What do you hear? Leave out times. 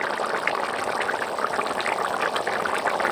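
Eel, squash and potato curry boiling hard in a metal wok: a dense bubbling with many sharp pops.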